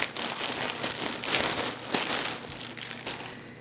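Clear plastic garment bag crinkling as it is handled and pulled open, the crinkling thinning out toward the end.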